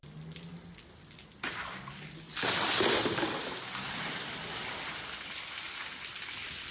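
Water gushing and spraying out of a rooftop plastic water tank and splashing onto the tiles; the rush comes in suddenly about two and a half seconds in, loudest at its onset, then carries on steadily.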